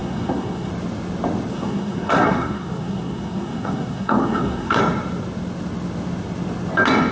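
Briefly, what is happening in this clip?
Shear box and load-frame fittings knocking together as the box is seated in a direct shear load frame: a few sharp knocks with a brief ring, with fainter clicks between.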